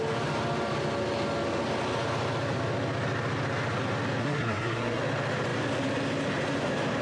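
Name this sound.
freight train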